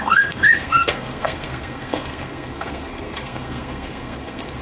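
Three-week-old beagle puppies giving a quick run of about five high squeaks and yelps within the first second. After that only faint, scattered light ticks and scratches are heard.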